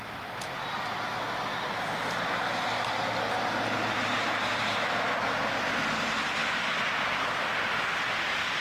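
A vehicle going past, its noise swelling to a peak about five seconds in and then slowly fading, over a low steady hum.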